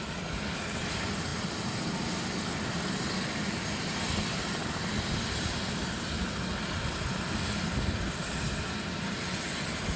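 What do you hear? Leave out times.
Light turbine helicopter running on the ground before takeoff: the engine runs with a steady whine and the main rotor turns at ground idle.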